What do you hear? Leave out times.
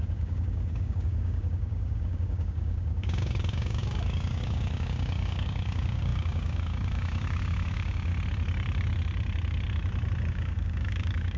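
ATV engines idling steadily.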